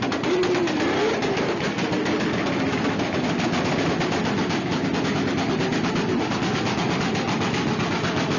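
Motorcycle engines running loudly close by, with a rapid, even exhaust pulse that holds steady throughout.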